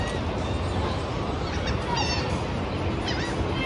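Birds calling a few times, in short pitched calls, over a steady low outdoor rumble.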